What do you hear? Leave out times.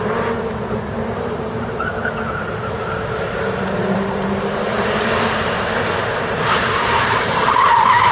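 Sports car's engine revving up and falling away repeatedly as it is driven hard around an autocross cone course, with tyres squealing loudly when cornering.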